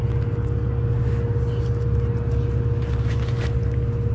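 A steady low mechanical hum with one constant tone over it, unchanging throughout, with a few faint clicks and handling sounds in the second half.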